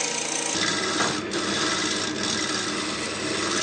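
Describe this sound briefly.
A gouge cutting a spinning silverberry blank on a JET JWL-1443 wood lathe: a continuous scraping, shaving noise over the lathe's steady hum.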